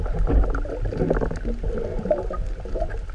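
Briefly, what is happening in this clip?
Muffled water sound picked up by a camera underwater.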